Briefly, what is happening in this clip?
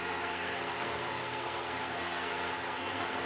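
CNC milling machine spindle running while an end mill cuts a brass workpiece: a steady machine hum with hiss and several fixed tones.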